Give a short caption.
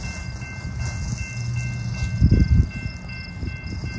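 Freight train rumbling along the rails.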